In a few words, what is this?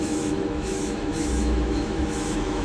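spray can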